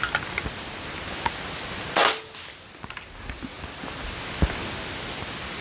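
A single suppressed shot from a Benjamin Armada PCP air rifle fitted with a 3D-printed suppressor (internal baffle design E) about two seconds in: one sharp crack with a brief ring. It reads about 101 dB on the sound meter beside the muzzle. A few light clicks come before it and a faint knock follows later.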